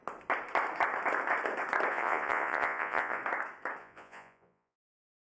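Audience applauding, many hands clapping together. It starts about a third of a second in and dies away after about four seconds.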